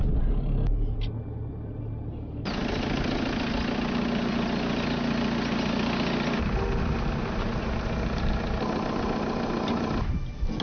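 Volkswagen Golf Mk3 engine starting with a sudden low rumble, then running as the car drives, with a fuller, noisier sound from about two and a half seconds in. A few sharp knocks near the end.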